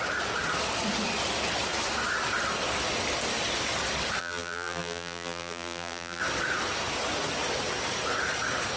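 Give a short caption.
Steady splashing hiss of running water in an aquarium tank.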